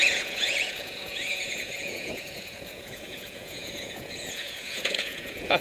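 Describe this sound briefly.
Remote-control motorcycle's motor whining high in short rising and falling sweeps as the throttle is worked.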